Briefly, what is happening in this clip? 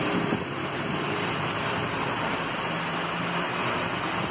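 Water of an ornamental wall cascade falling in many thin streams down a tall wall, a steady rushing splash.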